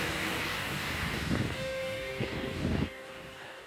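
Outdoor street ambience with wind buffeting the microphone in low rumbling gusts, the strongest about two and three seconds in. The noise drops off abruptly just after three seconds. Two faint steady tones sound underneath in the second half.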